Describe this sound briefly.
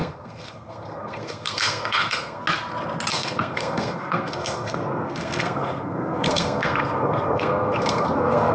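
Irregular clicks and knocks of hands handling the plastic and metal parts and wires of a stick vacuum's opened motor.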